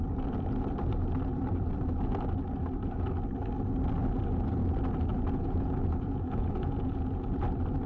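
Off-road vehicle's engine running steadily while riding along a dirt trail, loud and close, with a constant low hum and no change in revs.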